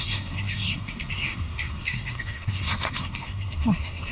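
Small birds chirping in quick, repeated short notes, with a single sharp knock about three seconds in.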